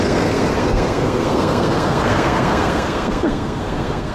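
Ocean surf breaking and washing up the beach in a steady rush, with some wind noise on the microphone.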